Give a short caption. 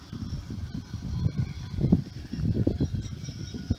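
Irregular low rumbling and bumping on a hand-held phone's microphone outdoors: wind buffeting and handling noise.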